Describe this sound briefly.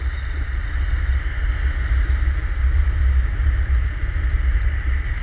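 Steady low rumble and hiss of water rushing past an underwater camera mounted on a bottom trawl net under tow.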